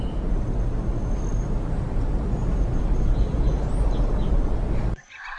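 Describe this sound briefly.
Birds chirping and whistling over a steady rushing background noise that slowly grows louder.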